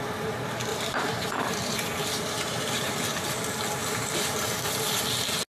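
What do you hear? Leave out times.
Chicken thigh pieces sizzling in hot oil in a small cast-iron skillet.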